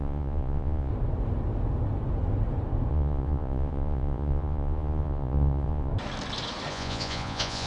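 Car road noise heard from inside the vehicle: a steady low rumble, which changes abruptly about five and a half seconds in to a brighter, hissier rush of tyre and traffic noise.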